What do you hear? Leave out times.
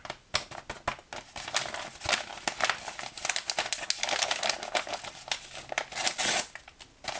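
Handmade paper blind bag being squeezed and pulled open by hand: irregular crinkling and tearing of paper.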